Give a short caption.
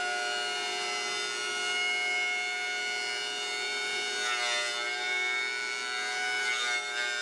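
Benchtop thickness planer running with its dust collector, planing reclaimed pine boards: a loud, steady machine whine made of several tones, some of which waver in pitch.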